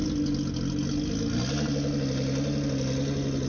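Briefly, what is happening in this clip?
Modified Nissan GT-R R35's twin-turbo V6 idling through its aftermarket exhaust.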